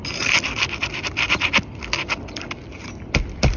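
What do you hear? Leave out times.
Flat pry bar scraping and working under asphalt roof shingles to loosen them and pull their nails: irregular gritty scrapes and clicks, with two sharp knocks.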